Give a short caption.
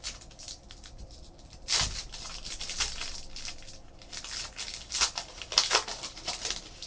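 A foil trading-card pack being torn open by hand and its wrapper crinkled.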